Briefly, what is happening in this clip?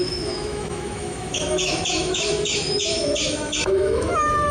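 Domestic cat meowing in drawn-out, wavering calls.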